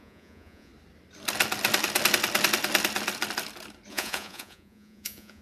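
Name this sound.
sewing machine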